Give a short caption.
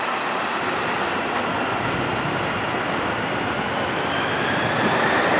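Airbus A380's four Rolls-Royce Trent 900 turbofans running as the airliner taxis and turns onto the runway.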